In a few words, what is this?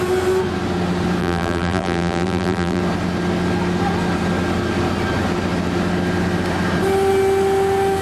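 fire engine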